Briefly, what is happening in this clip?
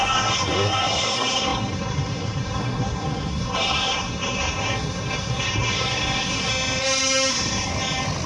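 Truck air horns sounding several times over the low running of truck engines.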